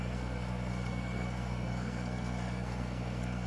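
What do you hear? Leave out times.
Compact tractor's diesel engine running steadily at a constant speed while it drives a rear rotary tiller through garden soil.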